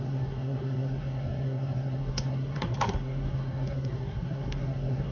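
Steady low appliance hum, with a few light clicks a little past the middle.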